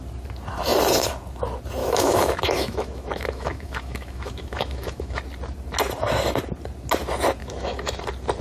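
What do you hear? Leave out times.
A person eating malatang noodles close to the microphone.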